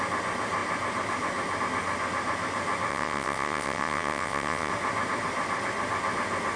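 A steady, low hum of a running motor or machine, unchanging throughout.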